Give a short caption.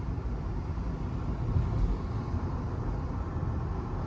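Steady low rumble of a car's engine and tyres on the road while driving.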